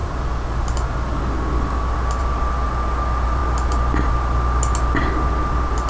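Several faint computer mouse clicks, a second or so apart, over near-silent room tone, with a faint steady whine coming in about a second in.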